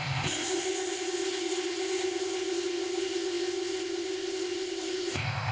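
Metal lathe running with its chuck spinning: a steady motor hum, which about half a second in changes to a single steady higher whine over a hiss, and returns to the low hum near the end.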